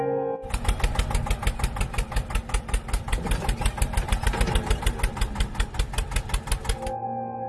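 Engine chugging at an even idle, about six to seven beats a second, of the kind used for a tractor. It starts abruptly about half a second in and cuts off abruptly near the end.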